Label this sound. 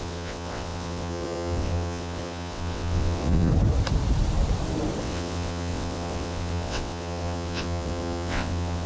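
wind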